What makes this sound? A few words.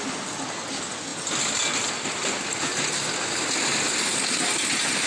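traffic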